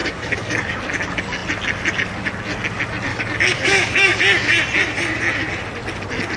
Hundreds of ducks
Five glorious minutes of the sound of ducks! Recorded on the Woodland Lakes holiday park near Thirsk in Yorkshire. Over 100 mallard ducks descend onto a small man-made lake in the midst of the holiday cabins and then proceed to quack loudly and splash about in the water.
It's not mandatory to tell me, I'd just be interested to know.